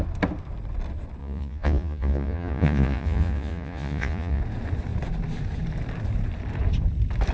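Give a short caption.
Mountain bike ridden fast down a dirt forest trail, heard from the rider's own camera: a steady rolling rumble from the tyres and bike, with frequent sharp knocks and rattles as it goes over bumps.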